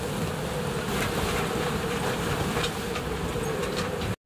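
Gale-force wind of about 35 to 40 knots rushing over the boat and the choppy water, with a steady droning hum underneath. The sound cuts off abruptly near the end.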